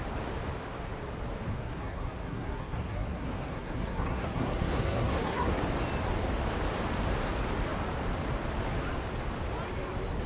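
Ocean waves breaking and washing over shoreline rocks, the surf swelling louder about halfway through.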